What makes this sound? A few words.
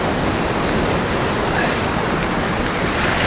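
ocean surf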